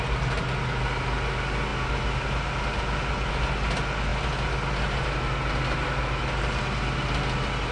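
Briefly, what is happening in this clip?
Volkswagen T1 bus's rear air-cooled flat-four engine running while driving, heard from inside the cab as a steady low drone mixed with road noise.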